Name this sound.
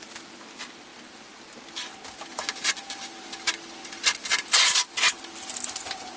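masking tape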